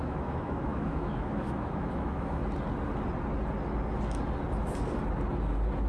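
Steady low background rumble, with a few faint light ticks above it.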